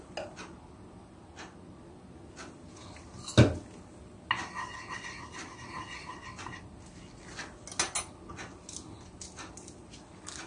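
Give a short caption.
Handling noise: scattered sharp clicks and light taps as a teaspoon, fruit slices and a dropper bottle are handled around a small bowl and tray, about a dozen spread out with quiet gaps between.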